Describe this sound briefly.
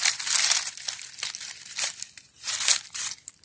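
Leafy ground cover and dry leaf litter rustling and crackling in short irregular bursts as a hand pushes through the plants.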